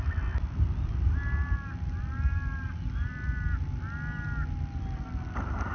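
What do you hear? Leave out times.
Wind rumbling on the microphone in an open field.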